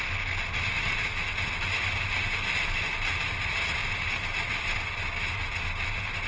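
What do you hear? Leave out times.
Steady wind rush and road rumble on a hood-mounted action camera of a car driving along at speed.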